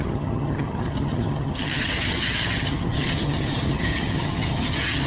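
Seasoning shaker bottle shaken over a roast on aluminium foil: grains rattling out in several short bursts, the longest about two seconds in, over a steady low hum.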